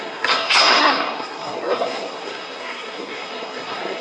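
A shot on a pool (sinuca) table: two sharp clicks about a quarter second apart, the second the loudest, with a short ringing after it, typical of the cue striking the cue ball and the cue ball then hitting an object ball. Voices chatter in the background.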